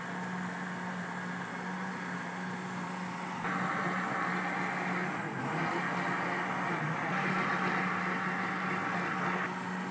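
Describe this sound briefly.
Electric countertop jug blender running steadily, its motor humming and blades churning a full jar of milk, apple and banana into a milkshake.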